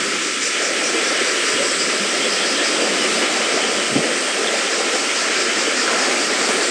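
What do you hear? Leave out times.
Steady rushing outdoor noise at a seashore.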